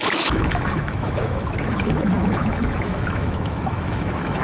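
Steady wind rumble on the microphone over shallow water, with a few faint ticks scattered through it.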